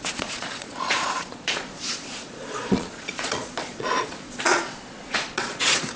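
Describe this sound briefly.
Cardboard pizza box being opened and handled and a slice pulled out, with scattered light knocks, clicks and rustles and a few clinks of dishes on a table.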